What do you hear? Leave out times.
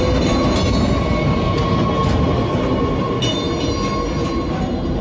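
Stadler GTW diesel light-rail railcar passing close by on street track: a deep diesel rumble.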